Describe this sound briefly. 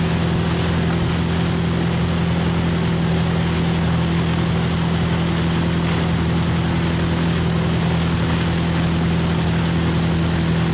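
Wake boat's engine running steadily under way, a constant low drone, over the rush of the churning wake.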